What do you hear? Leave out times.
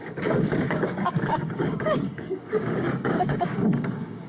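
A hard plastic paddling pool scraping and knocking on the floor as a small dog moves about underneath it.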